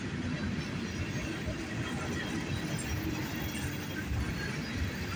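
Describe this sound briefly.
Freight train rolling past: a steady rumble of rail cars and their wheels on the track, with scattered light clicks.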